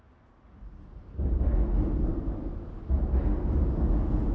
pump, drilling, cars and loud train recorded under railway bridge. Soundfield Mic (ORTF decode from Bformat) Binckhorst Mapping Project